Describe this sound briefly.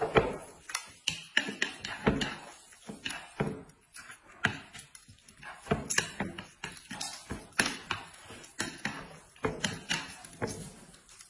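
Close-up eating sounds: boiled eggs being cracked and peeled and chopsticks clicking against a plate of noodles, a long string of small clicks and taps.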